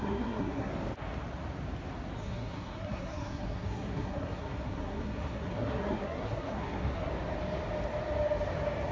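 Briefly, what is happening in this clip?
Kawasaki Heavy Industries C151 MRT trains in an underground station behind platform screen doors.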